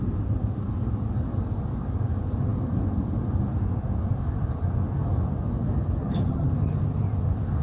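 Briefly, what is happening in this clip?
Honey bees buzzing in flight around a hive entrance, a steady low hum, with short high bird chirps scattered throughout.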